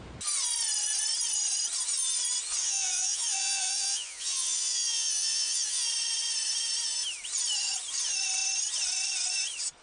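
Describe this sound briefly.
Electric angle grinder with a 40-grit flap disc grinding welded steel flush.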